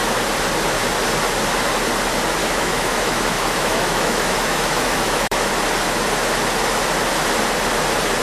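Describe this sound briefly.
Steady rushing and hissing of a ship's wake: water churned up behind the stern, an even, unbroken noise.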